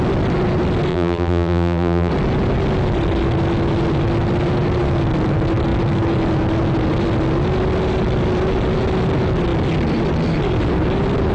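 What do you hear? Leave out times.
A small drone's electric motors and propellers whirring loudly and without a break, heard close up through the drone's own onboard camera microphone. The pitch drifts a little up and down as it flies.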